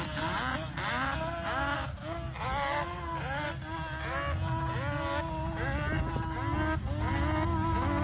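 Several sport ATV engines revving, pitch climbing in quick repeated rises about twice a second as the quads accelerate, with more than one engine heard at once.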